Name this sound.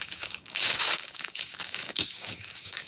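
plastic wrapper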